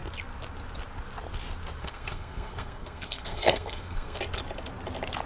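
Chewing of crispy fried chicken-skin chicharon: irregular crunching and crackling clicks.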